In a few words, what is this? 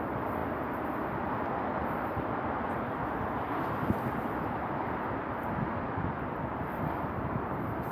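wind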